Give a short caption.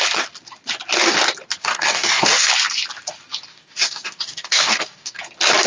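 Foil trading-card pack wrappers being torn open and crinkled by hand, in a run of irregular rustling bursts.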